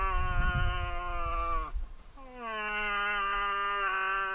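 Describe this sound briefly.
Cow moose call: two long, loud, drawn-out moans.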